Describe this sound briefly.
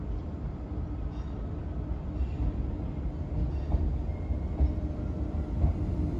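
Two coupled Class 456 electric multiple units pulling away from a platform. A steady electrical hum gives way, late on, to a whine that rises in pitch as the train gathers speed, with wheels clicking over the track.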